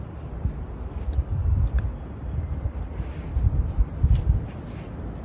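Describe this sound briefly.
A dog sniffing and snuffling at the grass in short bursts.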